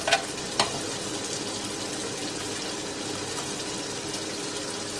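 Chicken curry simmering in a pot, a steady bubbling hiss, with a few light knocks in the first second.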